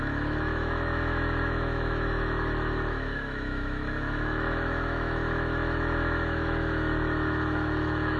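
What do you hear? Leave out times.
ATV engine running under throttle through snow.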